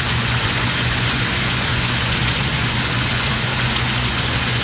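Steady outdoor background noise: a low hum under a soft hiss, with a faint high ticking that repeats evenly throughout.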